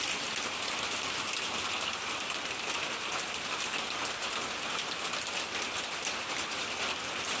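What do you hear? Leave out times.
Hail and heavy rain pelting down on a corrugated roof and the ground. It makes a dense, steady clatter of countless small impacts that does not let up.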